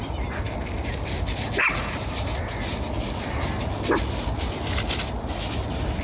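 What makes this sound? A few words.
dog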